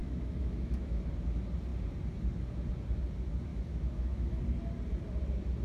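Steady low rumbling background noise, even in level, with no distinct events.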